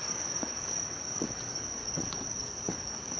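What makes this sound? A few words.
footsteps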